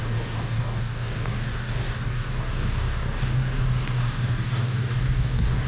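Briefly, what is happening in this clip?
Vehicle engine running at low, even revs as a ute manoeuvres a camper trailer, a steady low hum with a few light knocks.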